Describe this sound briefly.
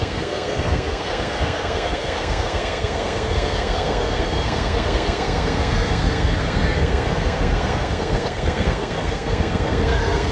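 Passenger train running past, a steady rumble of wheels on rail with a faint steady hum.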